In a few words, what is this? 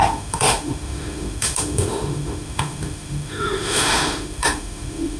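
lock pick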